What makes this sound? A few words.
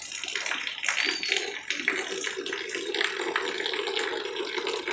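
rain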